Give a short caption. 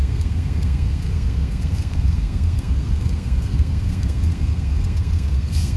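Steady low rumble of airliner cabin noise inside an Airbus A380 rolling along the runway, with a few faint clicks.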